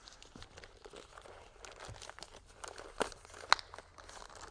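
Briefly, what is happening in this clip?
Plastic bag crinkling and rustling as a handheld remote controller is unwrapped from it and handled in a foam case.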